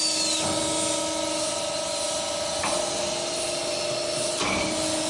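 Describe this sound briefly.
Plastic pipe belling machine running with a steady hum.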